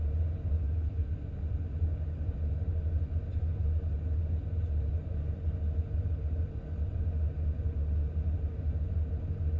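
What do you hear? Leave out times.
Steady low rumble of an Airbus A310-300's cabin with its jet engines running in flight, heard from a window seat beside the engine during the approach. A faint steady hum sits above the rumble.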